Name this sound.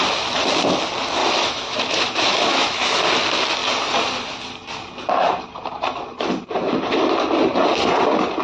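gift wrap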